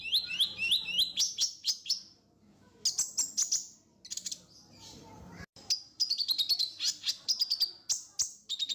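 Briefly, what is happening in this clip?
Crimson sunbird (burung konin) singing.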